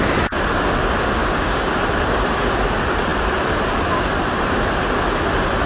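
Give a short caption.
A waterfall and the whitewater below it rushing steadily, a dense even roar of falling water.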